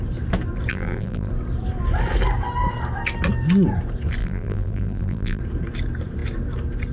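A rooster crowing once, about two and a half seconds in: a held call that falls away at the end. Around it are scattered clicks and smacks of eating by hand, with a spoon against a bowl.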